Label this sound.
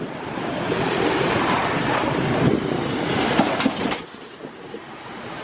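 traffic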